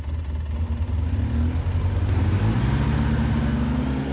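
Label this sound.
ATV engine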